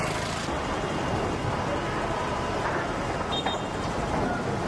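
Steady street noise of road traffic, with faint voices in the background.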